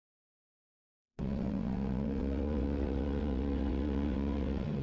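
Silence, then a motor vehicle's engine cutting in abruptly at full level and running steadily, its pitch stepping down slightly near the end.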